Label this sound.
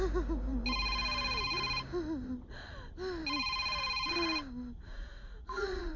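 telephone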